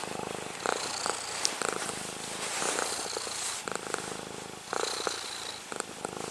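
Domestic cat purring steadily close up while being stroked on the head and chin, the purr swelling and fading every second or two. Soft rustling of fingers in its fur runs through it.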